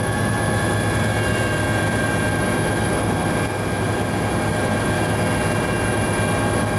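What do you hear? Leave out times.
Helicopter turbine engine and rotor heard from inside the cabin in flight: a steady, loud drone with several constant high-pitched whining tones over it.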